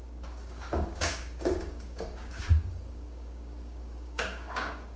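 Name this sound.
handling noise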